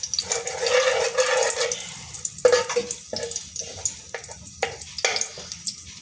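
A steel spoon stirring and scraping melting ghee around a stainless steel pot, with several sharp knocks of the spoon against the metal around the middle.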